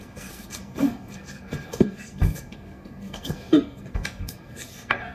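Close-up eating sounds: a person biting and chewing a whole roast chicken, with scattered wet smacks and clicks.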